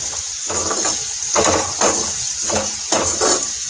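A perforated metal spoon stirring and scraping sliced green chillies around an aluminium karahi in a series of short strokes, over a steady sizzle of the chillies frying in oil.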